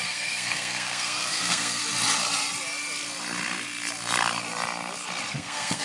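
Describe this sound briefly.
Electric Henseleit TDR radio-controlled helicopter flying 3D aerobatics: its motor and rotor blades whine, rising and falling in pitch with the manoeuvres, with loud swells of blade noise.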